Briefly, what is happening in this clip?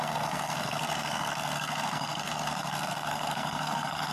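Fowler Challenger 22 crawler tractor's engine running steadily as it tows a disc harrow across stubble.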